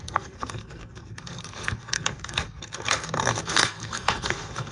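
Fingers tearing open a cardboard advent calendar door and working a chocolate out of its plastic tray: a run of paper and plastic crackles and snaps, with several louder snaps about three to four seconds in.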